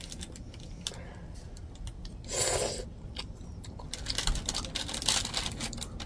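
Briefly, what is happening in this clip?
Quick, irregular small clicks and taps from chopsticks and a plastic hair clip being handled.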